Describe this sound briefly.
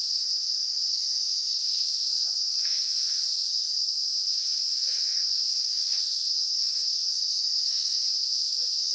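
A steady, high-pitched chirring of crickets.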